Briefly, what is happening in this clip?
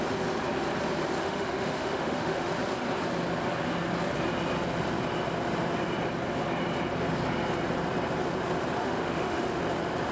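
Liebherr 974B excavator's heavy diesel engine running steadily at working speed.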